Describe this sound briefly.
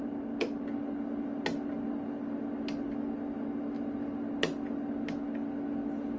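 Steady hum of the cooling fans of running vintage HP test instruments.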